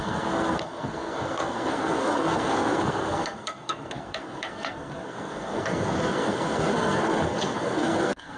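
Milkshake mixture being churned in a large metal pot: a steady, even noise of moving frothy liquid, with a quick run of about six sharp clinks of a utensil against the metal about halfway through.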